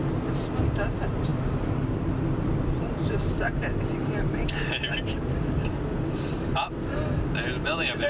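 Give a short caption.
Car engine and tyre noise heard from inside the cabin while driving, a steady low rumble.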